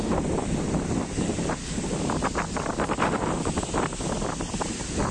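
Strong wind buffeting the microphone as a steady low rumble, with sea surf washing on the beach beneath it.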